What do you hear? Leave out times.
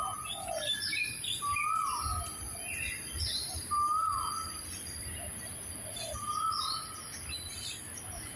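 Several birds calling and chirping.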